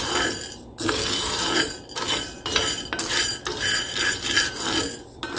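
Wooden spatula stirring coffee beans as they roast in a small cast iron skillet: the beans rattle and scrape against the iron in repeated strokes with short pauses between them.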